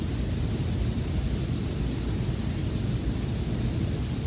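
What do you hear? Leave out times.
Steady low rumble of background room noise.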